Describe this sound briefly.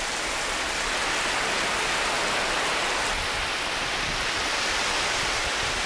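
Steady rush of shallow seawater washing over sand at the water's edge.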